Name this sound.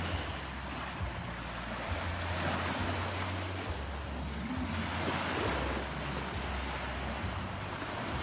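sea waves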